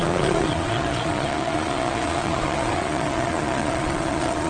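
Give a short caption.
Diesel engine of a steel river cargo barge running steadily under power with a constant droning hum, as the barge manoeuvres off the landing, pushing clouds of exhaust smoke.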